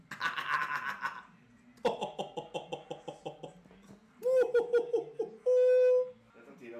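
A man laughing in several pulsing bursts, then a loud, steady held tone for about half a second near the end.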